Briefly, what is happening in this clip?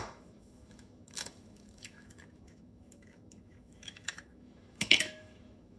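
An egg cracked on a glass mixing bowl, with kitchen utensils and bowls clinking.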